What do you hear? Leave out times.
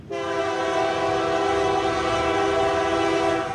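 Union Pacific freight locomotive sounding its air horn on approach.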